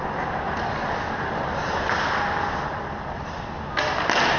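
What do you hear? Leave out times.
Ice hockey game on a rink: skates scraping on the ice.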